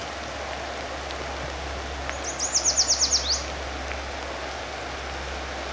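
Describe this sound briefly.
Steady rushing outdoor noise of the tide washing in over the mud flats, with a low rumble underneath.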